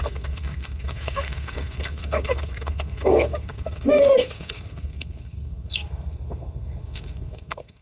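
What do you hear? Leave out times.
Chickens clucking in short, scattered calls as they peck at food, with one louder call late on.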